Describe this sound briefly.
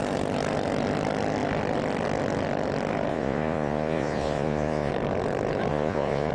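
Several 6–7 hp ketinting longtail racing boat engines running flat out together, a loud, steady, high-revving drone that holds at one pitch.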